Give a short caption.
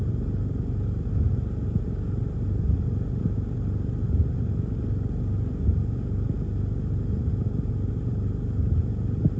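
Heavy rain and wind on a parked car, heard from inside the cabin as a steady low rumble with frequent short thumps.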